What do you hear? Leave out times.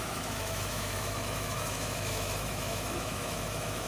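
Caterpillar 312 hydraulic excavator's diesel engine running steadily while it digs and swings a bucket of soil. A few sharp knocks are spaced through it.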